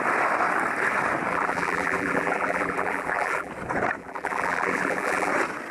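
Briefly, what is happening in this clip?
Skis scraping and chattering over hard, icy moguls on a steep descent, mixed with wind rushing over a helmet-mounted microphone; the noise swells and drops with each turn.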